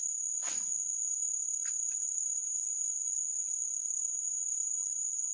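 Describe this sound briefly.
Steady high-pitched chorus of insects, unbroken throughout.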